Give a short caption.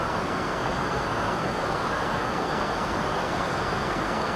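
HK BFG model glider's motor and spinning propeller running steadily under power, mixed with rushing air, picked up by a camera mounted on the plane. A thin steady high whine sits over the noise, which holds an even level throughout.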